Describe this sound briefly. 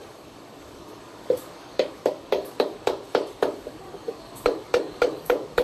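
An empty plastic lead-acid battery case, held upside down, knocked repeatedly against the floor.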